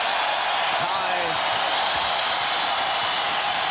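Steady noise of a basketball arena crowd, with a basketball being dribbled on the hardwood court.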